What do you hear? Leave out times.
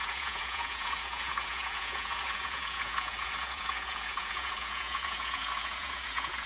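Milkfish frying in hot oil in a lidded pan: a steady sizzle dotted with small crackling pops, gradually getting a little quieter.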